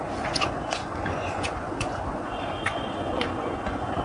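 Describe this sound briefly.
Person chewing a mouthful of rice close to the microphone.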